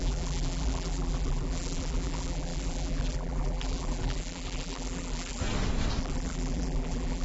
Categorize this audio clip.
Soundscapes > Nature